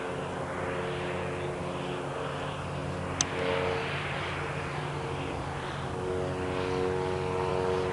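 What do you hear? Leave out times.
Cessna 172 single-engine propeller airplane on landing approach: a steady engine-and-propeller drone that grows louder as it comes closer.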